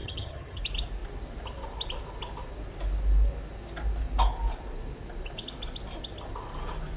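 Young European goldfinch chirping in short clusters of quick, high notes, several times. A low rumble on the microphone comes about three seconds in.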